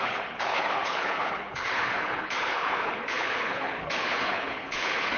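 Concrete mixer drum being turned and tilted by hand through its handwheel and ring gear: a rough metallic scraping and grinding that comes in repeated strokes, a little under one a second, each starting with a sharp clack.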